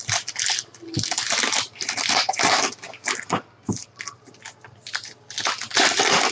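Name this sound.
card pack wrapper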